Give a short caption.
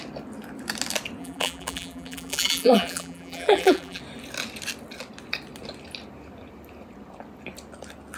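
Close-up mouth sounds of eating roasted beef bone marrow: chewing, with scattered sharp sucking and slurping noises as marrow is drawn out of the bone, the loudest a few late on.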